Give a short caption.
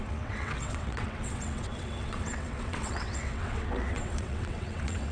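Dogs scuffling over a cloth doll on grass: scattered light taps and rustles, with faint high bird chirps now and then in the background.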